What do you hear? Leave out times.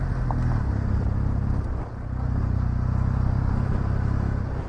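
Kawasaki W650's air-cooled parallel-twin engine running steadily as the bike is ridden slowly over gravel.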